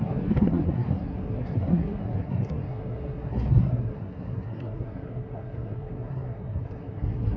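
Car cabin noise while driving: a steady low rumble of engine and tyres on the road, with a couple of low bumps about three and a half seconds in and near the end.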